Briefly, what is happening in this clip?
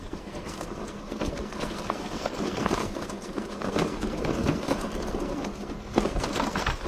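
Mountain bike rolling down a rough dirt and grass trail: a steady rush of tyre noise with many small clicks and rattles from the bike over the bumps.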